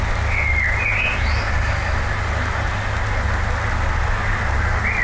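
A songbird singing short whistled phrases with quick rising and falling glides, about half a second in and again near the end, over a steady low rumble.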